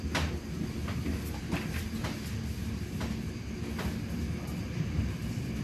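Inside the passenger car of an ÖBB class 4020 electric multiple unit under way: a steady low rumble of running gear, with irregular sharp clacks of the wheels over the track about once a second.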